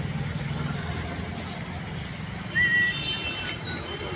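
Low, steady rumble of an engine idling, with a couple of light metallic clinks from gearbox parts being handled about three seconds in.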